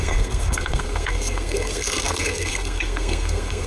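A hooked rainbow trout splashing and thrashing at the water's surface as it is held on the leader, giving a string of short sharp splashes over a steady low rumble.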